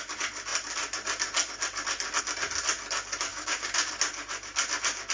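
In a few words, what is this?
pepper grinder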